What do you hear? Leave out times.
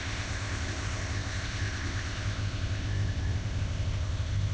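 Mitsubishi Minicab kei truck engine idling steadily.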